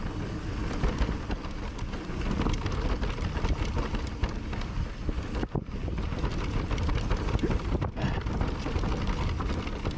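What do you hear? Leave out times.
Trek Rail 7 electric mountain bike ridden along a dirt singletrack: a steady rush of tyres on dirt and wind on the microphone, with frequent knocks and rattles from the bike over bumps.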